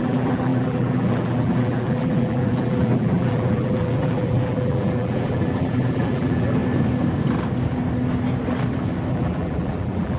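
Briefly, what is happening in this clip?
Steady rumble of a train heard from inside a wooden passenger car (business car #100, built 1913), with a low, even hum running under it.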